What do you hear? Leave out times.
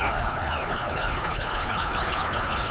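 Bald eagles calling in their high chattering series.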